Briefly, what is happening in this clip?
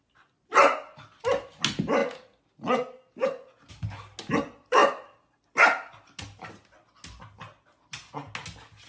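A puppy barking over and over in short, separate barks.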